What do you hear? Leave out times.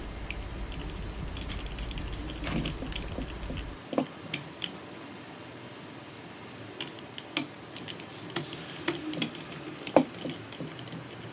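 Scattered small clicks and taps of hand work on a DJI Mavic Pro drone: screws being driven with a small screwdriver and the plastic body handled.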